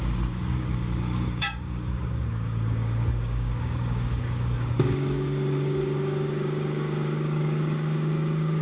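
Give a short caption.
A customized truck's engine rumbling low.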